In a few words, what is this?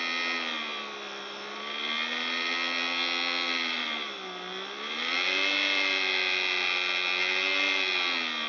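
electric motor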